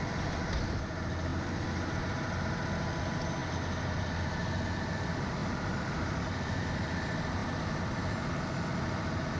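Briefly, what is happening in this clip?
John Deere 9330 four-wheel-drive tractor's six-cylinder diesel engine running steadily while pushing corn silage across the pile with a front push blade, heard close up from a camera mounted on the tractor.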